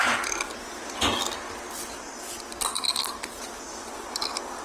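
Short scrapes and clicks of stage lighting gear being handled as a long light bar is lifted and moved. The loudest scrape comes right at the start, another about a second in, then a cluster of clicks near the middle.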